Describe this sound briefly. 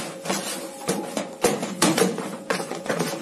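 Hands kneading soft, sticky chapati dough in a plastic basin.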